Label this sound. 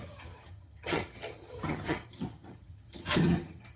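recoil starter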